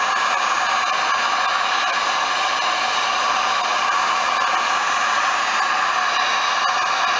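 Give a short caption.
Electric heat gun running steadily on its low setting, blowing hot air over the tops of freshly poured lip balm tubes to remelt them so the divots fill in.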